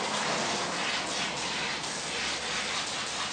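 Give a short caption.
Garden hose spraying water onto a dog's wet coat and the pavement.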